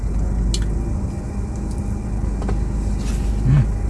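A person chewing a mouthful of sate lilit, with faint wet mouth clicks, over a steady low hum. There is a brief low hum near the end.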